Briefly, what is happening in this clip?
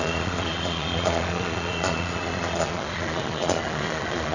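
Lit gas-stove burner running with a steady low rumble and hiss.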